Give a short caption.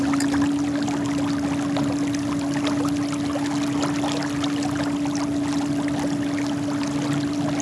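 A small 17-pound-thrust electric trolling motor runs steadily with a constant, even hum, over the rush of water churned up behind the kayak.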